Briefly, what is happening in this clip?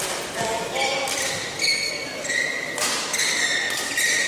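Badminton shuttlecock being struck by rackets now and then, with short shoe squeaks on the court floor, in a large sports hall.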